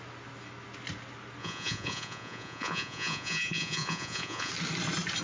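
Metal hand tool scraping, knocking and clinking against the old window frame as the wooden buck is worked loose from the concrete. An irregular run of sharp clicks and scrapes starts about one and a half seconds in, loudest around the middle and again near the end, over a steady low hum.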